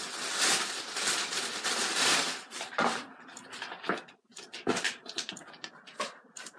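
Plastic wrapping rustling and crinkling for about three seconds, then scattered light clicks and rustles as a snapback cap is handled.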